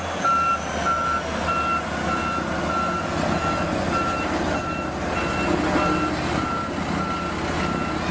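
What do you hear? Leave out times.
Heavy diesel road-construction machinery running steadily, with a strong steady hum.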